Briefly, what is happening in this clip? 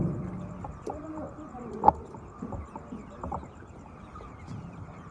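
A flock of white chickens clucking and calling, many short overlapping calls.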